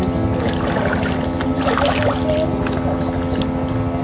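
Steady drone of a boat engine, with a few light clicks and rustles about a second or two in.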